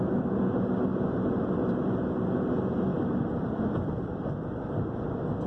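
Steady road noise inside a car's cabin at highway speed: tyre rumble and engine drone, with a low hum that fades about three seconds in.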